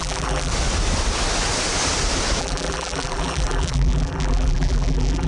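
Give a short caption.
Rough Baltic Sea surf breaking and washing against a seawall and wooden groynes, with strong wind rumbling on the microphone.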